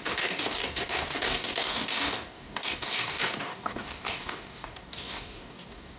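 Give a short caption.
Scissors cutting thin paper: runs of quick snips with short pauses between them.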